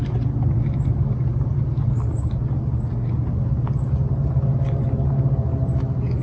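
Rabbits eating from a shared bowl, with small scattered clicks of chewing. A steady low hum runs underneath and is the loudest sound.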